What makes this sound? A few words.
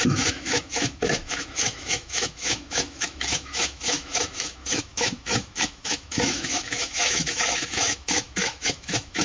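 paintbrush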